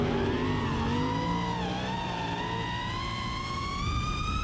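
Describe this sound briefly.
FPV quadcopter's motors and propellers whining, the pitch climbing and dropping with the throttle as it flies.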